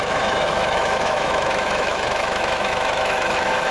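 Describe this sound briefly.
US Coast Guard HH-65 Dolphin helicopter hovering overhead: a steady rotor and turbine drone.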